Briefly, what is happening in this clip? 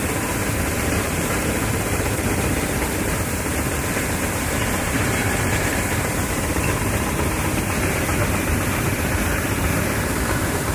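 Bizon Super Z058 combine harvester at work cutting rapeseed: the steady drone of its diesel engine with the header, reel and threshing gear turning.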